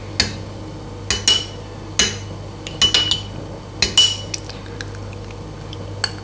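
Metal teaspoon clinking against small ceramic ramekins while scooping passion fruit seeds and stirring them into the juice: about ten sharp, ringing clinks, some in quick pairs and threes, one more on its own near the end.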